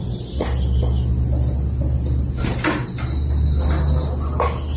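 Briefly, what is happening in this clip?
Steady high-pitched insect drone with no break, over a low hum. About ten irregular short knocks and clatters are scattered through it.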